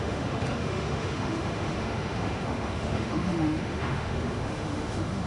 Rue Lucien Sampaix, Paris, France - AMB PARIS PLACE QUAI DE VALMY MS SCHOEPS MATRICED
This is a recording of the Quai de Valmy near to the Canal St Martin in Paris. I used Schoeps MS microphones (CMC5 - MK4 - MK8) and a Sound Devices Mixpre6.